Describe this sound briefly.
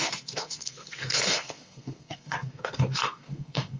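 Shrink wrap and cardboard of a sealed hockey card box being slit and torn open by hand: irregular crinkling and tearing.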